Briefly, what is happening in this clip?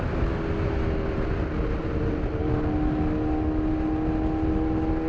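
BMW S1000RR inline-four sport bike engine running at road speed.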